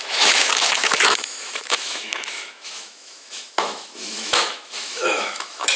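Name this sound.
tool handling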